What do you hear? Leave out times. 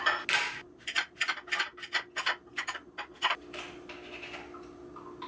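A plate set down on a granite countertop.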